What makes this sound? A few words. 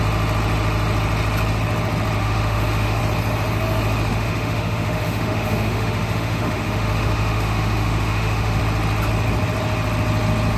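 tractor engine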